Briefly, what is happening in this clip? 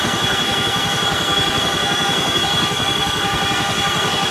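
CH-47 Chinook heard from inside its cabin in flight: a steady, rapid beat from the rotors, with a constant high whine from the drive system above it.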